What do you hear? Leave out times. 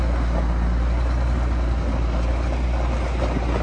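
Scania vacuum tanker truck's diesel engine running as the truck drives slowly.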